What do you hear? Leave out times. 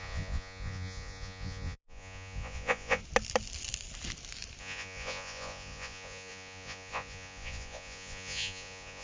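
Salted fish frying in hot oil in a frying pan, a steady sizzle with crackling pops, as a wooden spatula turns the fish.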